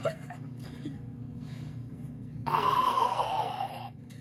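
A person's breathy laugh lasting about a second and a half, starting a little past the middle, over a steady low hum.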